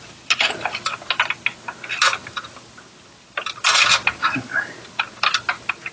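Small plastic and metal parts being handled inside an inverter as new cooling fans are fitted and lined up under their retaining band: irregular light clicks and rattles, with a louder scrape about four seconds in.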